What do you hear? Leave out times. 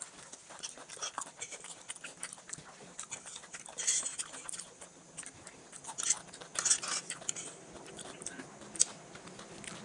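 Close-miked eating of chowmein noodles: chewing, with metal forks scraping and clicking irregularly on the plates as the last noodles are gathered up.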